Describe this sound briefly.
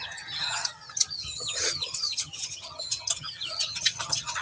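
Chickens clucking in short calls several times, with small birds chirping and light clicks throughout.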